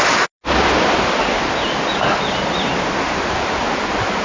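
Steady rush of river current flowing over stones, cut off by a brief dropout about half a second in, with a few faint high chirps about two seconds in.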